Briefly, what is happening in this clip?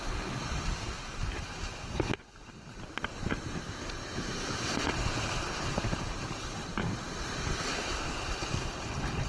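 Shallow surf washing and splashing around legs wading through it, with wind rumbling on the microphone and scattered sharp knocks.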